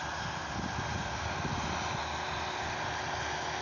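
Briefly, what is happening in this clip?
A Case 100 HP farm tractor's diesel engine running steadily under load as it pulls a 22-disc harrow through the soil.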